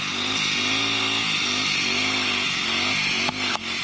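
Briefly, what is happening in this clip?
Brush cutter engine running steadily, its pitch dipping and recovering in quick, regular sweeps as the blade swings through grass.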